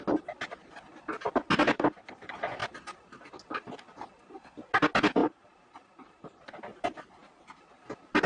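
A hand tool scraping and cutting across wood in short bursts of quick strokes, four main bursts a few seconds apart.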